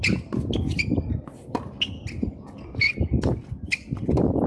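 Tennis rally on a hard court: racket strikes and ball bounces, with birds chirping in rapid short calls.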